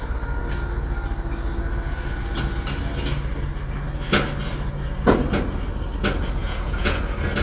Soundscapes > Other
A simple recording of me waiting for a train to pass in with cargo of logs. You will hear the train stopping for a moment and keeps going after only a few seconds. At the end you hear diesel engine starting of the small truck and the radio starting with the car. I left the whole clip uncut, its recorded with my samsung s20 ultra voice recorder.